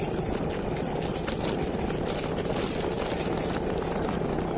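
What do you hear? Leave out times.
Mountain bike riding downhill, heard from a camera on the bike or rider: a steady rush of wind and tyre noise on the microphone, with many small rattles and clicks from the bike over rough ground.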